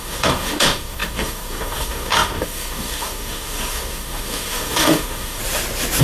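Handling noises from a person moving about with a cardboard box and a coat: about five short knocks and thumps, the sharpest just under a second in and another at about two and a half seconds.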